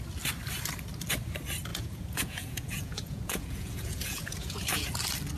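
Steady low wind rumble on the microphone, with about half a dozen sharp clicks and knocks at irregular times.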